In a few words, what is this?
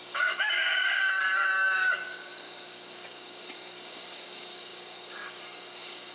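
rooster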